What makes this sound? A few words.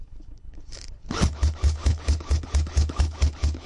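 rustling brush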